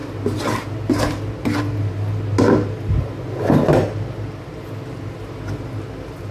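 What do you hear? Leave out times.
A spatula scraping and knocking against a nonstick wok as a thick sauce is stirred, in irregular strokes.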